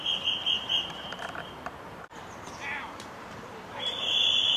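Referee's pea whistle: a warbling blast that fades out about a second in, then a longer steady blast starting about four seconds in.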